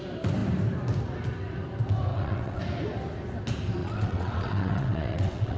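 Volleyballs being hit and bouncing on a hardwood gym floor, sharp smacks coming at irregular intervals and echoing in the large gym, over a background of indistinct chatter.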